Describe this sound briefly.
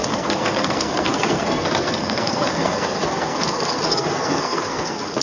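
Gauge 1 live-steam model trains running on garden track: a steady rolling rattle of small wheels over the rails, with scattered light clicks and a high hiss of steam.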